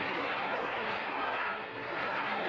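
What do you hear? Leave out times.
F-35B Lightning II jet.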